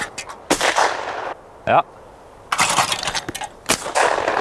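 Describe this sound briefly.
Shotgun fired several times at clay targets: sharp reports, each trailing off in an echo across open ground.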